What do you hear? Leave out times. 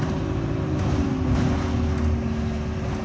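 Interior noise of an Alexander Dennis Enviro200 diesel bus with an Allison automatic gearbox under way: engine drone and road rumble, with a whining tone that holds steady.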